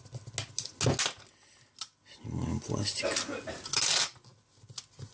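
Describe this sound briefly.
Small clicks and metallic ticks of tweezers, tiny screws and parts being handled on an opened iPhone 4S.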